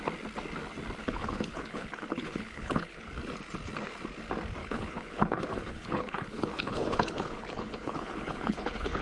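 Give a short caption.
Mountain bike riding fast down a rough enduro trail: tyres crunching over dirt and rocks, with the bike rattling and knocking constantly.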